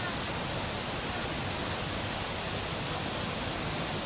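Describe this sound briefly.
Steady, even rushing hiss of running water, unchanging throughout.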